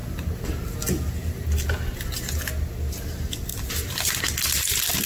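A few light clicks and rustles of trading cards being squared into a stack, then the foil wrapper of a Yu-Gi-Oh Legendary Duelists booster pack crinkling as it is picked up and handled, densest in the last second and a half.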